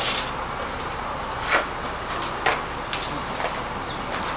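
Scattered light clanks and clicks of a metal wire folding cart being pulled out of a car's hatchback and handled.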